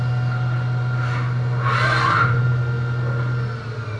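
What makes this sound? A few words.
CNC machine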